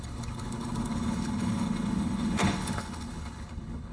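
Sony TC-730 reel-to-reel tape deck spooling in fast forward with a steady low hum. About two and a half seconds in, a transport key clicks sharply and the hum dies away as the reels stop.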